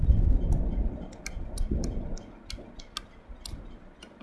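Stylus tip tapping and clicking on a tablet screen during handwriting: a scatter of sharp, irregular ticks, with low dull bumps in the first two seconds or so.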